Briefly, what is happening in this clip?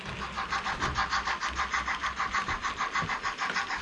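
Sound decoder of a Märklin H0 BR 56.2-8 model steam locomotive giving rapid, even steam chuffing from its small speaker.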